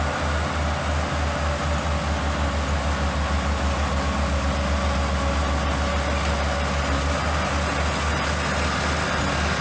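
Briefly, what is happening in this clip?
Heavy diesel engine of a crawler bulldozer running at a steady low speed.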